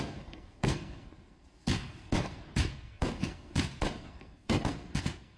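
Fireworks battery (cake) firing: a rapid, irregular series of about a dozen sharp bangs, some in quick pairs, each trailing off briefly, thickest in the middle of the run.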